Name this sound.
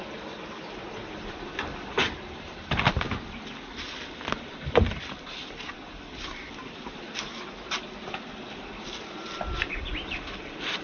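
plastic pipe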